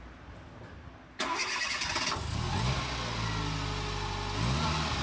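Fiat Panda 900ie engine, freshly rebuilt with new piston rings, cranked by the starter about a second in. It catches, rises and settles into a steady idle, with a brief blip of revs near the end.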